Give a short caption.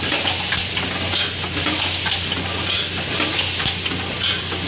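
Automatic mascara filling, plugging and capping machine running: a steady hiss over a low hum.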